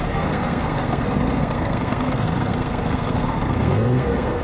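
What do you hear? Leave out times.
Vespa 50 Special scooter's small two-stroke single-cylinder engine running at a steady pitch under way.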